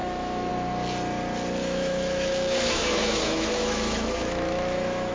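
Forage chopper driven by a small engine, running steadily. About two and a half seconds in, the engine note sags under load as grass is fed in, with a rush of shredding noise, then picks back up.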